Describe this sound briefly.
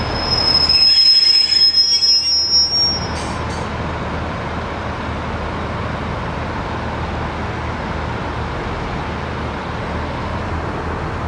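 Pacer diesel multiple unit's wheels squealing on the curved track.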